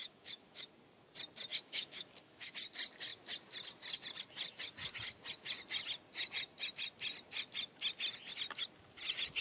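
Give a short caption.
Parrot nestlings begging in a tree-hollow nest as an adult parrot feeds them.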